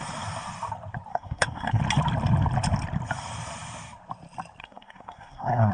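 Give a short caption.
Scuba diver breathing through a regulator underwater.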